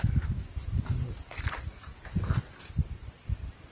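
Irregular low thumps and rustles, several a second, with a brief hiss about one and a half seconds in: handling noise on a handheld camera's microphone as it pans.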